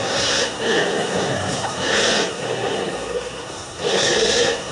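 A person breathing out through the nose close to the microphone: three quiet breaths about two seconds apart.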